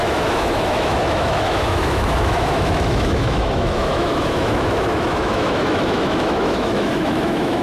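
Skateboard wheels rolling over asphalt, a loud steady rumble with no breaks.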